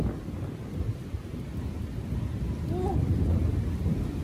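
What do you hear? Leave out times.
Steady rain falling.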